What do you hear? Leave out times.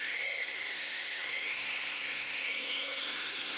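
EGO 56V battery lawn edger (8-inch edger attachment on the power head) switching on and running with its blade spinning free in the air: a loud electric-motor whine with blade whoosh.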